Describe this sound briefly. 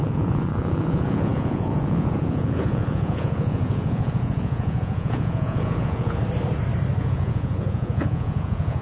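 A motor vehicle's engine running steadily: a low rumble with a fast, even pulse, with a few faint clicks.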